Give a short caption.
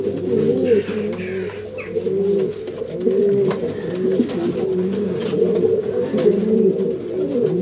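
A loft full of domestic pigeons cooing continuously, many birds overlapping in a dense, rolling chorus of low coos.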